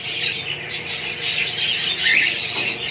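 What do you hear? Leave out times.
Budgerigars chattering: a continuous stream of high chirps and warbles.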